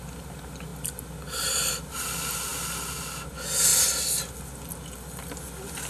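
A person slurping noodles off chopsticks: three hissing slurps between about one and four seconds in, the middle one long and the last the loudest.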